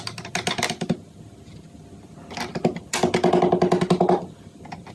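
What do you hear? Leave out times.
Handling noises of thin laser-cut wooden craft pieces on a wooden tabletop: scratching, rubbing and small clicks and knocks.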